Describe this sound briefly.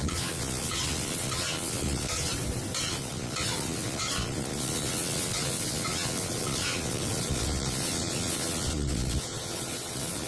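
Shrimp sizzling in a wok while being stir-fried.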